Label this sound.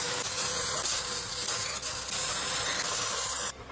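welder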